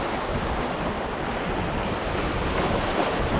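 Sea waves washing and splashing over the stone blocks of a jetty, a steady surf noise, with wind buffeting the microphone that grows heavier near the end.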